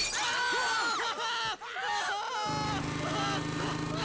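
A sharp crash, then several people shouting and yelling over one another in high, strained voices. Near the end, a steady low hum takes over.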